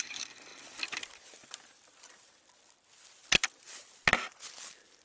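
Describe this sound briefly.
Footsteps crunching through dry leaf litter, with sharp snaps of sticks underfoot.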